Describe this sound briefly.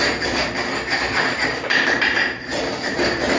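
Steel chisel worked by hand against broken concrete and wall tile: a dense run of scraping and chipping.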